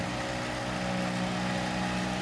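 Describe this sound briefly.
Concrete pump truck's diesel engine running steadily at a constant high speed while it pumps concrete into the wall forms.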